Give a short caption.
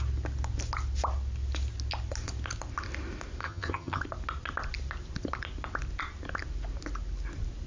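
Close-up mouth sounds into a microphone with a furry windscreen: many small wet clicks and lip smacks, scattered irregularly, over a steady low rumble.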